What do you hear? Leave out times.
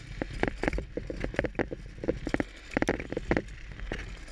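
Onboard vehicle noise during a drift run: a steady rumble of wheels on the road with wind buffeting, under constant irregular clattering and crackling knocks.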